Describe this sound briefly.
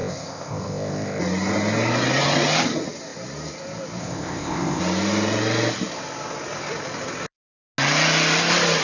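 Off-road competition vehicle's engine revving hard again and again, its pitch climbing and falling in repeated sweeps as it works up a steep dirt slope.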